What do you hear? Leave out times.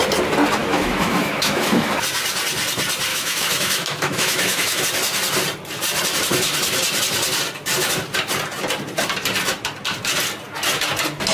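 Hard scraping and knocking of lightweight concrete blocks being handled and fitted into place.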